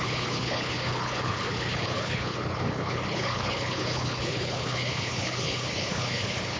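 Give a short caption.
A small engine running at a steady pitch, with a crowd chattering under it.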